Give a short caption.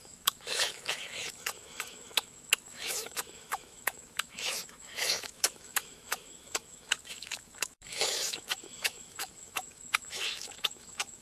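Close-miked chewing and lip-smacking of a person eating cooked pork ribs by hand.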